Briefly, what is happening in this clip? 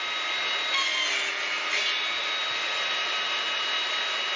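Table saw running steadily, with a wooden crosscut sled being slid across the saw table during test cuts.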